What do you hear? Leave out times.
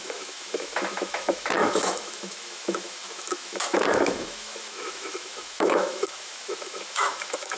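Irregular plastic clicks, taps and scraping from hands fitting a red Cat6 keystone jack into a grey plastic holder and working a yellow Ethernet cable's wires into it, with a few louder knocks scattered through.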